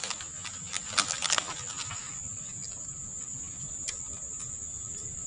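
Insects droning steadily at a high pitch, with a few faint clicks about a second in.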